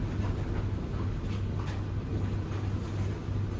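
Running noise heard inside a moving passenger train coach: a steady low hum and rumble under an even background noise.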